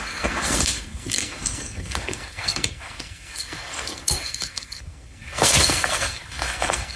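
Small bell on a Siamese cat's collar jingling faintly as the cat paws and scrabbles at a fabric pet tent, with soft rustling and light taps throughout and a louder rustle about six seconds in.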